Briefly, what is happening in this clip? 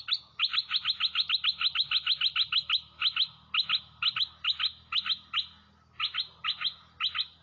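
Caged nok dok taeng (the Thai bird kept as a decoy for trapping) singing loudly.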